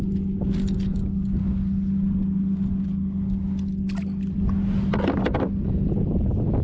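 A small motor humming steadily at one constant pitch over a low rumble, with a few sharp clicks near the middle and a brief louder rustle about five seconds in.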